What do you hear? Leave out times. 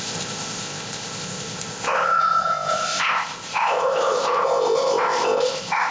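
Meat and vegetables sizzling steadily in a hot frying pan.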